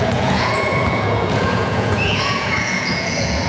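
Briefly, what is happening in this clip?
Basketball game play: a ball bouncing on the court in repeated sharp thuds, with short high squeaks over it and voices in the background.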